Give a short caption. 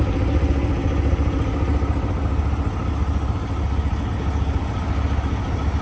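Heavy diesel engine idling steadily with a low, even hum.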